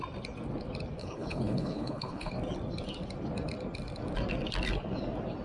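Bicycle riding on asphalt: wind rumble on the camera microphone and tyre noise, with light clicking and rattling throughout. A sharp jolt with a thud comes twice in quick succession a little before four and a half seconds in, as the wheels cross the seam at the end of a road bridge.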